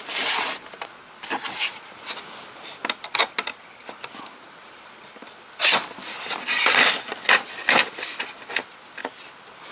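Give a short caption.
A power saw cutting thin plywood.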